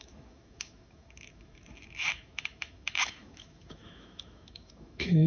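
Blade slicing lengthwise down a small anti-vibration tube: faint, scattered crunching and scraping cuts, strongest about two and three seconds in.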